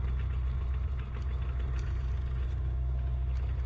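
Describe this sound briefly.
John Deere 50G compact excavator's diesel engine running, heard from inside the cab.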